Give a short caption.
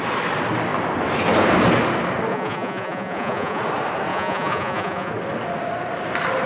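Ice hockey skates scraping and carving on the rink ice, with scattered sharp clacks of sticks and puck.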